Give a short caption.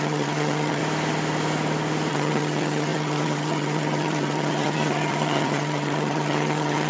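A motorboat engine running at a steady cruising speed while towing riders, a constant low drone with no change in pitch, over a continuous rush of wake water.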